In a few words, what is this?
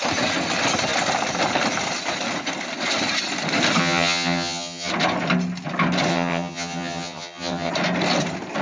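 TV smashing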